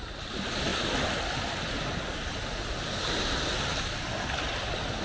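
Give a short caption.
Sea waves washing onto a beach.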